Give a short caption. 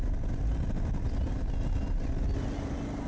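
Aprilia Tuareg 660's parallel-twin engine running under way on a dirt trail, with heavy wind rumble on the microphone.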